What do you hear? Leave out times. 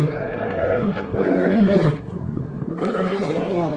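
Two male lions roaring together: a run of repeated roars with short gaps between them.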